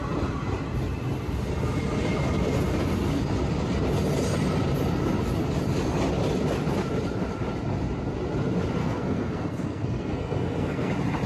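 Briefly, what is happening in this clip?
New York City subway train running through the station, its wheels clattering over the rail joints, with a whine that rises in pitch as the sound swells.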